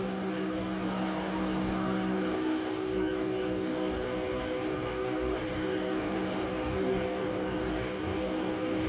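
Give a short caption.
Pressure washer's motor and pump running with a steady hum.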